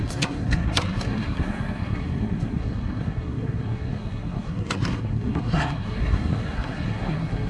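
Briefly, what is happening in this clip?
Small outboard motor running steadily at low speed while trolling, with knocks and rattles from the aluminium boat as the line and fish are handled.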